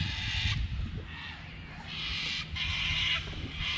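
Spinning fishing reel whirring in about five short bursts, each around half a second long, over a steady low rumble.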